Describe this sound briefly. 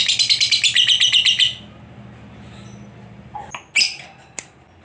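Lovebird chattering in a long ngekek.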